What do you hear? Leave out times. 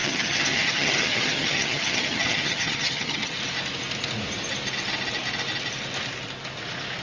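N-scale model train, a steam locomotive pulling passenger cars, running along the track: a steady, hissing whir of motor and wheels on rail.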